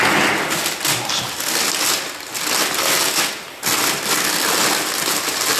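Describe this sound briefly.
Thin plastic waste bag crinkling as it is pulled and smoothed into a vacuum cleaner's container.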